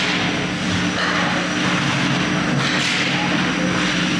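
Hockey skate blades scraping on the ice, three quick hissing scrapes over a steady low hum.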